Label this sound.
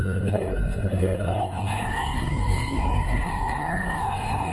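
siren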